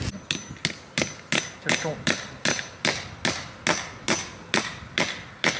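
A hand hammer driving fence staples into a wooden fence post: a steady run of sharp blows, about three a second.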